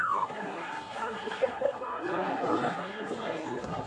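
Several voices shouting and calling over one another on a football pitch, with one sharp cry rising then falling in pitch right at the start.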